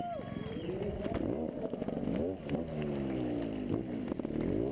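Trials motorcycle engine heard up close from the bike, revved in about four quick throttle blips, its pitch rising and falling each time as the rider manoeuvres at low speed.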